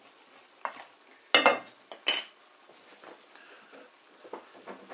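Sliced onions and vegetables sizzling in a pot as a wooden spoon stirs them, with several sharp knocks of the spoon against the pot, the loudest about one and a half and two seconds in.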